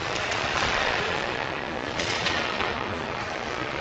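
Ice hockey practice: the steady scrape and hiss of skates on ice with a few light clicks of sticks and pucks, and one sharp crack of a stick or puck strike near the end.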